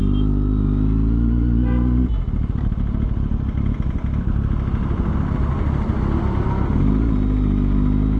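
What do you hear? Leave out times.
Kawasaki Z800's inline-four engine through a Yoshimura slip-on exhaust while riding in slow town traffic.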